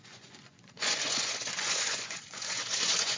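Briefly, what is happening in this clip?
Crinkling and rustling of a sleeve of saltine crackers being opened and handled as crackers are drawn out.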